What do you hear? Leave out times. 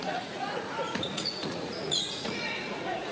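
Basketball court sound in an indoor arena: a ball bouncing on the hardwood floor, a few short high sneaker squeaks, and distant voices of players and crowd echoing in the hall.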